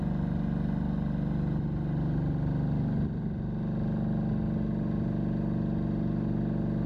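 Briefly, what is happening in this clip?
Kohler diesel engine of a light tower's 4 kVA generator set running steadily while it powers the lamps.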